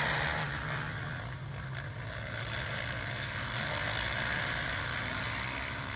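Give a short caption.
Racing ATV (quad bike) engines of a whole pack at full throttle, a loud dense mass of engine noise.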